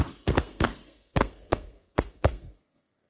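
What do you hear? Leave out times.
Consumer fireworks going off.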